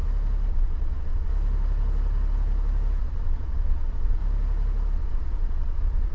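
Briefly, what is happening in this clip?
Cabover semi truck's diesel engine idling steadily, heard from inside the cab.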